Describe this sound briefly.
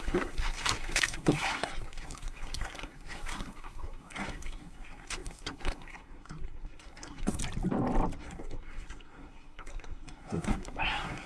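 Handling noise aboard a small outrigger fishing boat: irregular knocks and clatter over a steady low rumble.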